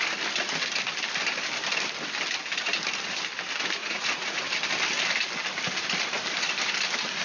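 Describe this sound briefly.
Hailstorm: hailstones pelting down steadily, a dense clatter of countless small impacts.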